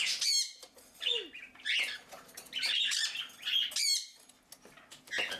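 Cockatiels squawking in short, harsh calls about once a second, mixed with wing flapping, as one bird struggles in a covered bird bath to get out.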